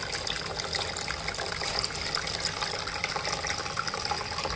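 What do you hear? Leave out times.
Water trickling and splashing down the tiers of a small homemade cement tabletop waterfall fountain into its pools.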